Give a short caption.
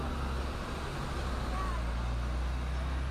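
Hong Kong double-decker tram running on its rails with a steady low rumble.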